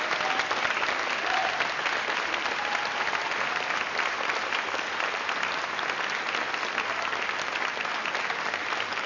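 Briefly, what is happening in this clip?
Audience applauding.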